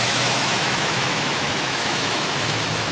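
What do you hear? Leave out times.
Steady hiss of heavy wet snow falling on the street and parked cars, with faint scattered ticks of flakes striking.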